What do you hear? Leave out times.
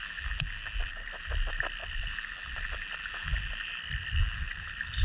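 Sound recorded underwater by a GoPro in its waterproof housing: a steady muffled hiss with a few faint clicks.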